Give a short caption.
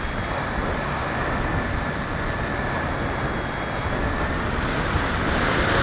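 Electric motor and propeller of a Multiplex FunJet RC jet heard from a camera on the plane: a whine that steps up and down in pitch, over steady wind rush on the microphone.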